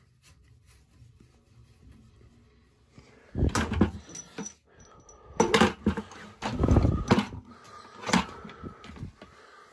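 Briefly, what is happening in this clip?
A few loud clunks and knocks as the drain valve and hose are handled.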